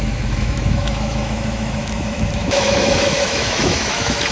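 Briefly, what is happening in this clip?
A car engine idles while its tyre slowly rolls over small objects and crushes them, with scattered sharp crackles as crisp wafer ice-cream cones break.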